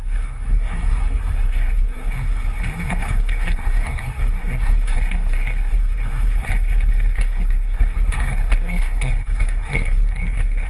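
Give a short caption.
Driving noise of a 1986 Toyota pickup with a 22R four-cylinder engine, heard from outside beside the front wheel: the engine running with tyres rolling over a rough gravel track and wind buffeting the microphone.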